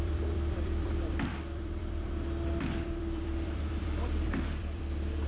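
Excavator's diesel engine running steadily with a steady whine, as the bucket teeth rake the bottom of a septic tank hole level. Three sharp knocks or clanks come at intervals of about a second and a half, and the whine stops near the end.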